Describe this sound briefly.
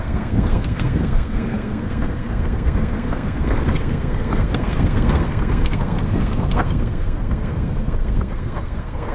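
Electric mountain bike ridden along a trail: wind rushing over the microphone, tyres rumbling on dirt and the bike rattling, with many short sharp knocks over bumps.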